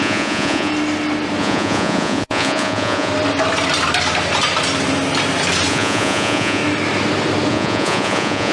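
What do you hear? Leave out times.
Heavy demolition excavator's diesel engine running steadily under hydraulic load while its demolition shear picks through rubble, with masonry and scrap metal clattering and crunching.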